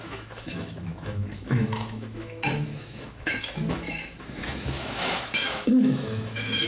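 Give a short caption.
Cutlery clinking and scraping against a plate during a meal of jollof rice, in a string of short, sharp clicks.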